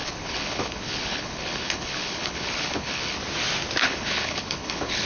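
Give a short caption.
Foam brush wiped lightly over a painted hardback book cover, making faint, soft swishing strokes again and again. A few sharp taps cut in.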